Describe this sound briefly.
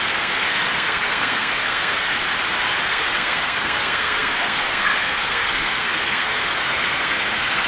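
Yoro Falls, a tall single-drop waterfall, pouring steadily: a constant, even rush of falling water.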